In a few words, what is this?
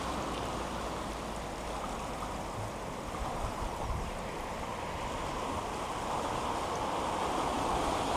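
river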